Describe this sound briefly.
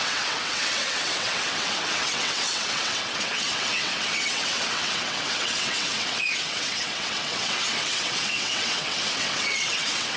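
Freight train's goods wagons, sliding-wall wagons and empty stanchion flat wagons, rolling past steadily, their wheels clattering over the rail joints, with brief high wheel squeals now and then.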